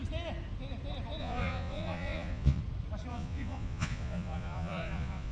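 Two sharp thuds of a football being kicked, about a second and a half apart, against faint shouts and chatter from players on the pitch.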